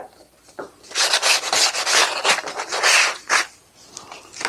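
Sandpaper rubbed lightly along the edges of a thin strip of picture-mounting card in a run of quick scratchy strokes, taking off loose bits of card raised by engraving. A sharp light tap comes near the end.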